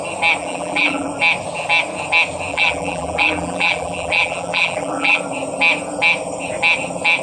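Frogs calling: short, sharp calls repeated about twice a second over a steady background chorus, with deeper croaks now and then.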